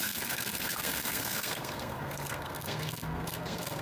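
Water jets of an OASE Quintet fountain falling back and splashing into the water of its basin; about two seconds in the splashing thins out to a light trickle as the jets drop.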